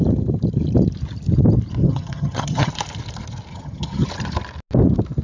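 Shallow pond water sloshing and splashing as a plastic basket is dipped and lifted out, with irregular low knocks and rustles.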